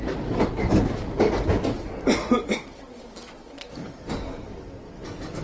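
London Underground train carriage rattling and knocking, with a run of irregular clatters and the loudest bang about two seconds in, then quieter rumbling with a few scattered knocks.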